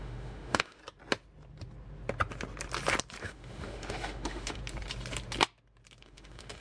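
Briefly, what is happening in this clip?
A cardboard product box being handled and opened by hand: scattered clicks, taps and scraping of the flaps and packaging, over a steady low hum.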